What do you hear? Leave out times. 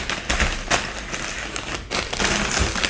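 A LEGO set's cardboard box being opened, with scattered clicks and taps of the flaps.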